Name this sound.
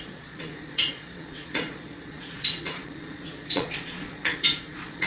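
clicks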